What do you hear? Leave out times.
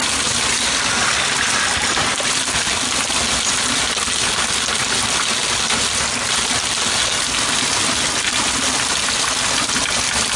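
A thin stream of water pouring from a small cascade and splashing steadily onto rock and a dog standing under it, over the running of a shallow stream.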